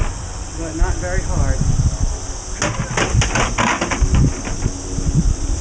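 A sickle swung at a small plastic water bottle standing on an upturned plastic bucket: one sharp hit about two and a half seconds in, then a quick run of knocks and clatters for about a second. A steady high insect drone runs underneath.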